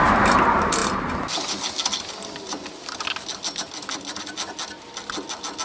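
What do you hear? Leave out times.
Ratchet wrench clicking in quick runs while loosening the U-joint strap bolts at the rear axle pinion yoke.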